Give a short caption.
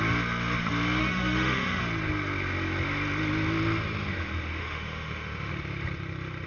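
Small single-cylinder four-stroke ATV engine under way on a dirt road.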